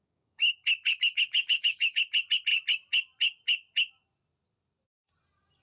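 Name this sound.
bulbul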